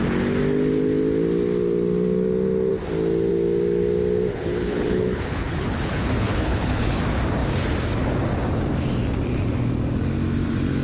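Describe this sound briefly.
Husaberg dirt bike engine pulling hard in several runs, its pitch climbing and dropping sharply at each gearshift or roll-off of the throttle, over a steady rush of wind noise.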